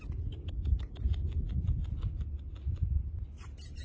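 A puppy crunching a hard dog biscuit: a quick, even run of small crunches, about six a second, with a louder burst of crunching near the end.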